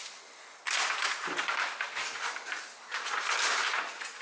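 Plastic bag crinkling and crackling as herring are handled and laid flat in it with gloved hands. It starts suddenly about a second in, with irregular snaps and another burst near the end.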